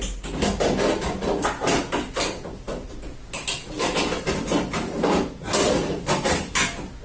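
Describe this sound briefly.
Irregular clicks, knocks and scrapes of metal tools working the tumble dryer's dented sheet-metal top as it is being straightened.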